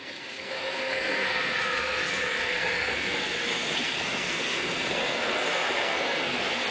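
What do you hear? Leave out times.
An electric-hauled freight train of tank wagons and car-carrier wagons rolls past close by on a curve. Its wheels rumble and rattle over the rails, with thin squealing tones from the wheels.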